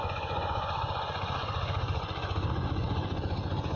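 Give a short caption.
Two-wheel power tiller's single-cylinder diesel engine running steadily under load as the rotary tiller churns dry soil, a dense fast chugging.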